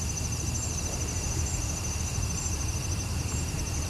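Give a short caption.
Rural dusk ambience: insects trill steadily, one trill pulsing evenly, over a low steady rumble.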